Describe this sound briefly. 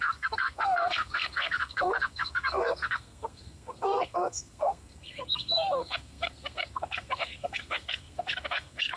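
Chukar partridge calling.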